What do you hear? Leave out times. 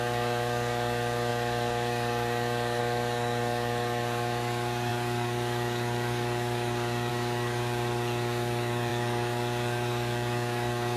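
Petrol-engine inflator fan running close by, blowing cold air into a hot-air balloon envelope during cold inflation.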